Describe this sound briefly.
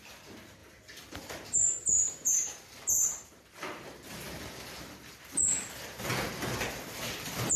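Caged songbirds giving short, sharp, high-pitched chirps, about nine scattered irregularly through a low, steady background hum.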